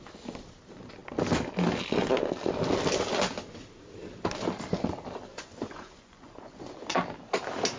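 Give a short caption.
Scattered knocks and clicks.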